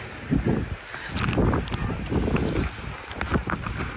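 Blizzard wind buffeting the phone's microphone in gusts that swell and fall, with a few short sharp ticks from handling the phone.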